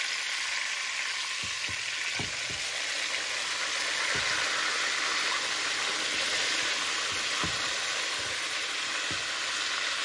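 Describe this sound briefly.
Beef chuck roast searing in hot oil in a metal pan.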